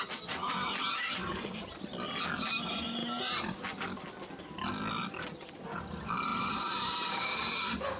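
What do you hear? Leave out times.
Pigs squealing loudly, several long high-pitched squeals one after another.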